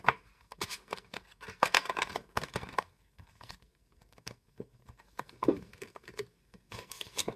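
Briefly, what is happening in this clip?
Paper and card being handled on a tabletop: irregular bursts of rustling, crinkling and light taps, with short pauses between them.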